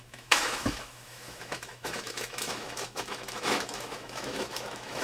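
Plastic packs of soft fishing baits crinkling and rustling as hands dig through a cardboard shipping box, with a sharp, loud crackle about half a second in and small clicks and rustles after it.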